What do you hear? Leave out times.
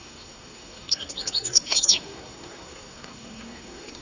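Small finches calling: a few faint scattered chirps.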